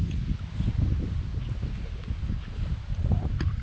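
Wind buffeting a phone's microphone outdoors, an uneven low rumble, with a single sharp click a little before the end.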